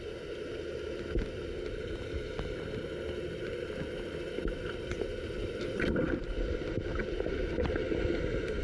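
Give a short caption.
Underwater sound: a steady hum with scattered sharp clicks and crackles.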